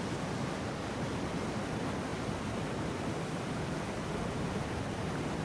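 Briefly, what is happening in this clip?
Steady rush of a river pouring over bedrock ledges and a small whitewater cascade.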